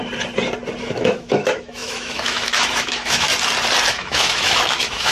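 Tissue paper rustling and crinkling as a wrapped item is unfolded by hand, with two sharp knocks about one and a half seconds in.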